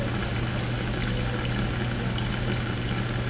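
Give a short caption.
Steady water noise of a reef aquarium's circulation, with a constant low hum running underneath.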